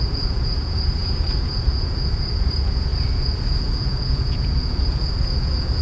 acacia tree, Piramida, Slovenia - listening to paper, moved by wind
strips of paper on the branches of acacia in bloom, spoken words, crickets, meadow, flies, winds sounding strips of paper
Vzhodna Slovenija, Slovenija, June 2013